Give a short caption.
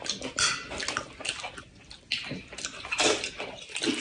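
Chewing and crunching tortilla chips (nachos).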